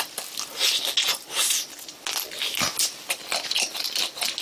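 Close-miked chewing and lip-smacking while eating spicy chicken wings: an irregular run of short clicks, several a second.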